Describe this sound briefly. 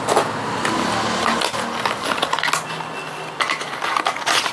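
Plastic lure packaging being handled and opened by hand: irregular small clicks, snaps and crinkles.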